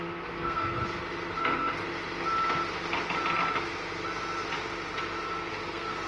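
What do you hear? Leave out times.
Reverse alarm on a Case road roller beeping steadily in an even on-off rhythm as the roller backs down off a flatbed truck, over its diesel engine running.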